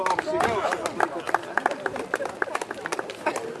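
Scattered hand clapping from a small outdoor audience: uneven sharp claps, several a second, with a few voices mixed in.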